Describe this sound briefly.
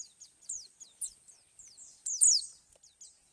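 Female white-eye (pleci) in breeding condition calling.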